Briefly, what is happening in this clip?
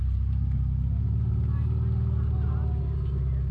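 A car engine running close by at low speed.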